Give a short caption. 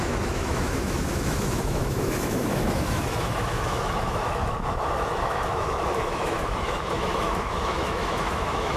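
Diesel locomotive horn sounding a chord of several notes in three blasts: a long one, a longer one.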